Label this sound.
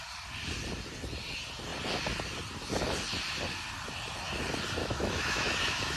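jet engine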